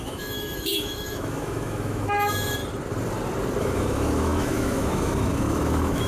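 Two short vehicle horn toots, about a second and a half and two and a half seconds in, over a Bajaj Pulsar 150's engine and road noise heard from the rider's seat. The noise grows louder through the second half as the bike picks up speed on a clearing road.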